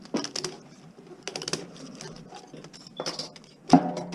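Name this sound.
screwdriver on metal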